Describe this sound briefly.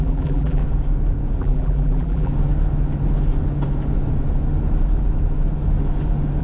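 Steady low engine drone and rolling noise heard from inside the cab of an off-road SUV being pulled through deep snow on a tow strap.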